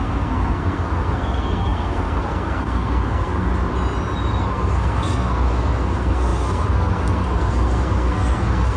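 Steady low background rumble with no clear source, with a faint light click a little past halfway.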